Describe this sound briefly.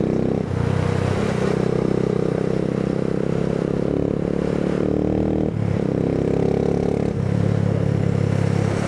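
Motorcycle engine running under way, its note climbing as it accelerates and dropping back several times as the bike changes gear or eases off.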